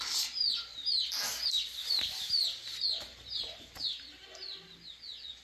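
A bird chirping over and over: short, high chirps that fall in pitch, about two a second, with a few faint knocks in between.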